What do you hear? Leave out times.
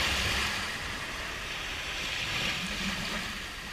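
Small waves breaking and washing up a flat sandy beach.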